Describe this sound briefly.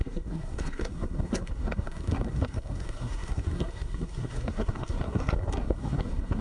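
Steady wind noise buffeting the microphone of a sailboat under sail, a loud low rumble with water rushing along the hull.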